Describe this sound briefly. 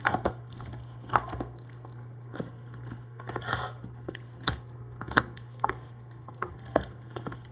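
German shorthaired pointer chewing and crunching on a beef soup bone: irregular cracks and crunches at uneven spacing, some much louder than others, over a steady low hum.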